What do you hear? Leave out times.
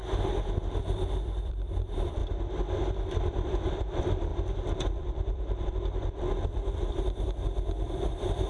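Steady rush of wind over the microphone and low road rumble from a road bike racing at speed.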